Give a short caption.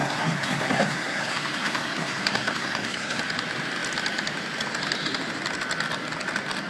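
Model trains running on a layout: a steady whir of small electric motors and wheels rolling on the rails.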